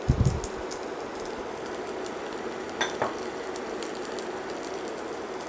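Green pea cheela batter frying in oil in a non-stick pan, a steady soft sizzle. A soft low bump comes about half a second in, and a light clink from the steel spoon and oil jug comes about three seconds in.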